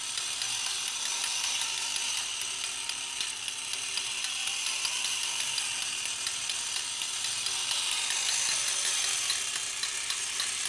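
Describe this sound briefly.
Battery-operated 1970s Horikawa Piston Action Engine Robot toy running: its small electric motor and gear mechanism make a steady, fast, regular clicking.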